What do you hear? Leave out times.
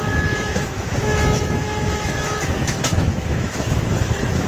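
Passenger train coach running along the track, heard from the open doorway: a steady rumble and clickety-clack of the wheels.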